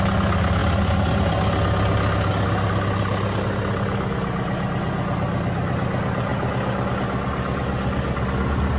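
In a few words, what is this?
tractor engine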